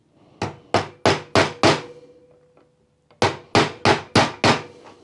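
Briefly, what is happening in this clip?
Ball-peen hammer tapping a metal pin into the shaft of a Porsche G50 pedal cluster.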